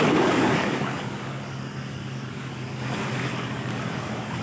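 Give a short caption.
Small waves washing against shoreline rocks, with wind on the microphone.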